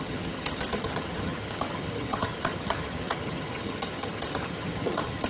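Adjustment knob of an MSC Moto RM3 motorcycle steering damper turned by hand through its detents: a series of small, sharp clicks in uneven groups as the spring-loaded ball drops into each notch. The knob clicks cleanly with no crunch, freshly cleaned of the dirt that had made it stick.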